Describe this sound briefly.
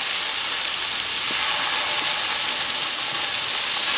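Turkey burger patties sizzling with a steady hiss on a hot Blackstone flat-top griddle as they are smashed flat with a metal burger press.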